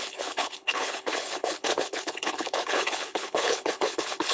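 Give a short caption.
Hands rubbing and smearing powdered chalk across a metal pan.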